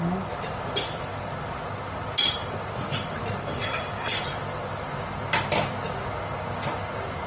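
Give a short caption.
Chicken wings being mixed by hand in a bowl: scattered sharp clicks and knocks against the bowl.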